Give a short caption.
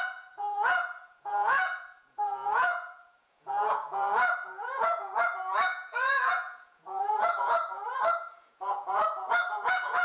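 Hand-blown goose call worked in a fast, unbroken run of honks and clucks.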